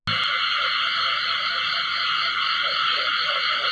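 Steady background hiss with no speech, briefly cut out just after the start.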